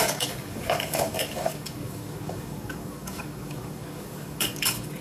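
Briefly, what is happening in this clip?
A set of plastic measuring spoons clattering and knocking against each other and a plastic tub while baking soda is scooped.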